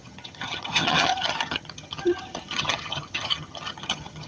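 Hands kneading and stretching slime: faint, irregular sticky clicks and crackles.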